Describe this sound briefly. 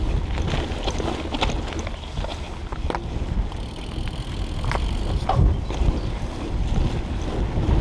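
Mountain bike riding: tyre rolling noise and bike rattle, with wind on a chest-mounted GoPro's microphone.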